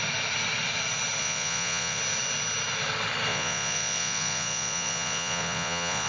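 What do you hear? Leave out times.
Puma helicopter on the ground with its twin turboshaft engines running and rotor turning: a loud, steady rush with a high turbine whine.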